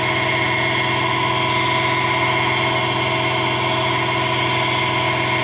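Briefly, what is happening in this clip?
Electric motor running steadily, spinning a wooden disc fitted with twelve magnets inside a copper-tube coil: an even hum with several steady tones.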